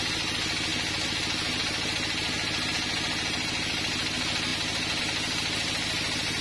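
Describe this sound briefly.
Sawmill band saw running steadily while a wooden beam is fed through it and sawn lengthwise: an even motor hum under a constant hiss from the cut.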